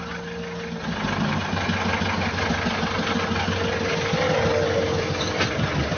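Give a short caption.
Waves slamming against a motorized outrigger fishing boat in rough seas, spray crashing over the deck, with strong wind on the microphone over the boat's running engine.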